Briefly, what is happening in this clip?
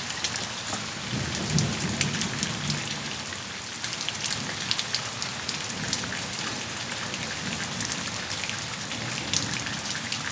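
Heavy rain falling steadily on the ground and nearby surfaces, with many close drop hits.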